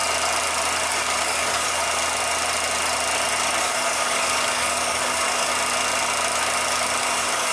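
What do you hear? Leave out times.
Steady, unchanging mechanical hum and hiss, like a motor running, with a few faint constant tones. The footage itself was shot without sound, so this is noise laid over the silent film rather than anything in the scene.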